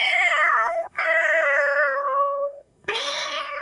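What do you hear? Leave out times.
A person imitating cat meows with the mouth: a run of drawn-out meows, the first few long and fairly steady in pitch.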